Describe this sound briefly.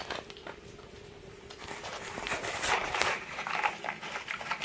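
Cardboard egg carton crinkling and rustling in irregular bursts as a dog noses through it for hidden treats, with short crunches of the dog chewing what it finds.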